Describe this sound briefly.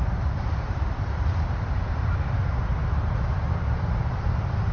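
Jet engines of a departing jet climbing away after takeoff.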